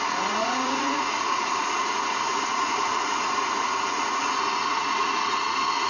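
Loud, steady hiss of FM radio static from a portable flashlight charging speaker switched into radio mode and not yet tuned to a station.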